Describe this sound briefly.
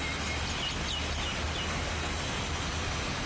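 Steady outdoor background noise: a low rumble that swells and falls, under an even hiss.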